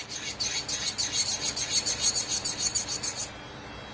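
Electric nail drill bit grinding an acrylic nail: a fast, scratchy rasp in rapid pulses as the bit works across the nail, cutting off suddenly near the end when the bit is lifted away.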